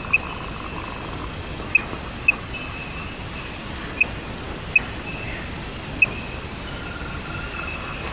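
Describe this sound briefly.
Male Eiffinger's tree frog calling from a bamboo-stump pool.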